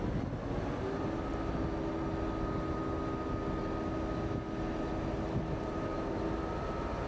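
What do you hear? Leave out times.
River pushboat's diesel engine droning steadily over loud, even background noise, with a hum that shifts slightly in pitch a few times.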